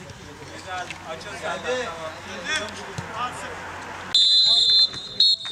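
Referee's whistle blowing for full time: one long blast about four seconds in, then a short second blast, over players' voices on the pitch.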